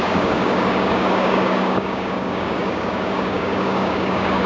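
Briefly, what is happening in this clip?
Rough river water rushing and splashing in a passenger launch's wake, over a steady low engine drone, with wind buffeting the microphone.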